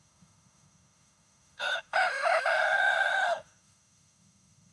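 A rooster crowing once: a short opening note, a brief break, then one long drawn-out call of about a second and a half.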